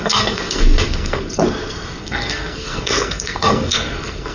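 Wooden spoon scraping and knocking against a stainless steel pot as pork in thick sauce is scooped out, in a handful of separate clinks and knocks.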